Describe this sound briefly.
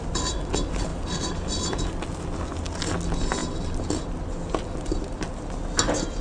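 Hand whisk clicking and scraping against a stainless steel bowl while stirring flour into egg yolks, a scatter of sharp taps. Later the taps turn fewer and softer as whipped egg whites are poured in and folded into the batter.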